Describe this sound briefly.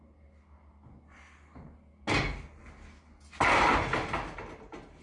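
A long wooden board is set down on the metal rails of a miter saw stand.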